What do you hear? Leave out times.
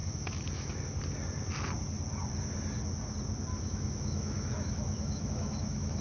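Insects chirring in a steady high-pitched chorus over a low steady rumble.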